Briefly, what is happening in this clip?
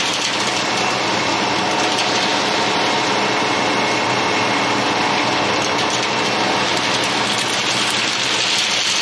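An engine idling steadily: a constant hum with a hiss above it.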